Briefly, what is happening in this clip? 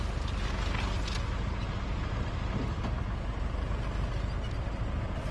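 1962 Massey Ferguson 35's 2.5-litre three-cylinder diesel engine running steadily under load while pulling a two-furrow mounted plough.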